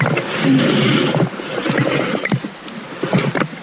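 Handling noise from a webcam being picked up and moved close to a plastic toy house: a string of clicks and knocks with rubbing and rustling, thickest in the first second and a half and again near the end.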